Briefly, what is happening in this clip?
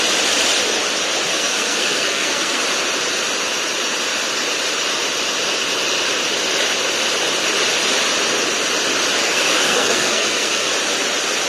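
Sea surf washing in over and around beach boulders: a steady rushing of breaking waves that swells louder now and then.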